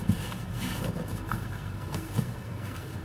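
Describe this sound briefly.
Hands handling a cardboard board book, turning its thick pages, making irregular clicks, taps and rustles over a low steady hum.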